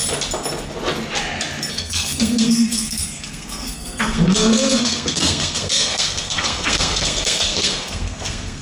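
Dogs whining and yelping, eager to go out, with short rising cries about two and a half and four and a half seconds in. Leash clips click and clink as the leashes are fastened.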